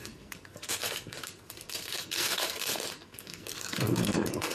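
Foil booster pack crinkling and rustling in the hands as it is picked up and opened, in irregular crackles that are loudest a couple of seconds in.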